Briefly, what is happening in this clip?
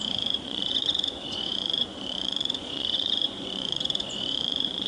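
Chorus of frogs.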